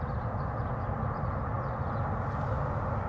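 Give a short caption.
Citation business jet taking off.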